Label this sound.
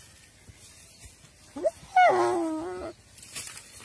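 deer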